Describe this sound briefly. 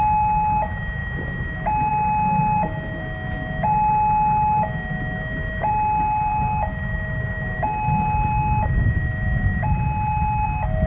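Railway level-crossing warning siren sounding a two-tone hi-lo warble.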